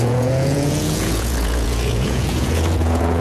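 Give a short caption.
A line of cars, among them a blue Subaru Impreza sedan, driving past one after another and accelerating away. The engine notes rise again and again as each car pulls off.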